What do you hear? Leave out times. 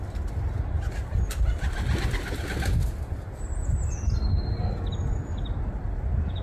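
Starlings and pigeons at a garden suet feeder: scattered short, high chirps and whistles throughout.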